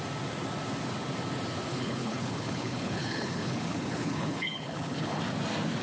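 Steady rumble of jet airliner engines across the airfield, with an airliner taking off in the distance, played back at double speed.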